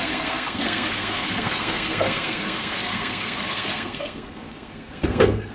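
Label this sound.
water tap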